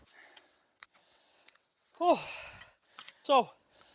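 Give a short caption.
Irregular small metallic clicks and scraping as a key is worked at the seized lock of a steel roller garage door, the lock jammed by years of dirt and water.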